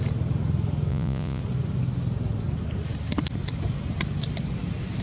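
Steady low rumble throughout, with five or six short sharp clicks in the second half.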